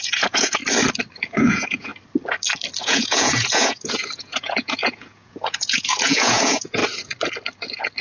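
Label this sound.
noodle slurping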